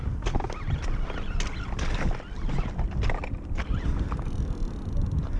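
Steady low wind rumble on a body-worn microphone, with irregular clicks and knocks as a spinning reel is cranked fast on a topwater retrieve.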